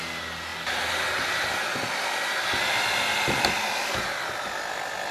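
Signora electric hand mixer running with spiral dough hooks kneading stiff bread dough in a wooden bowl; its motor hum steps up louder about half a second in, with a few sharp knocks in the middle, and drops just before the end.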